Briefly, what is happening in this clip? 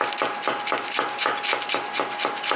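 Kitchen knife rapidly slicing red cabbage into fine shreds.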